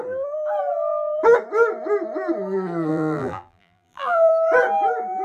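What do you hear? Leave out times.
A German shepherd and a husky howling together: long held howls, often overlapping, broken by short pauses and a few sharp yips.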